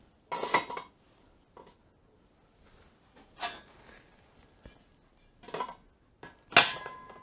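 Lengths of thin-wall steel box-section and round tube knocking and clanking on a concrete floor: several separate clanks, the loudest about six and a half seconds in, leaving a short metallic ring.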